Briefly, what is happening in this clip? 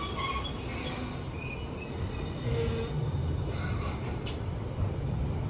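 Hiroshima Electric Railway streetcar No. 711 rolling slowly in alongside the platform, a steady low rumble of wheels on rail.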